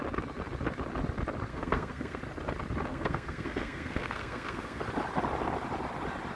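A moving bus: a steady rumble of engine and road noise with frequent short rattles, and wind buffeting the microphone.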